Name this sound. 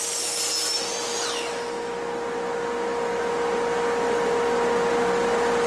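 dust extractor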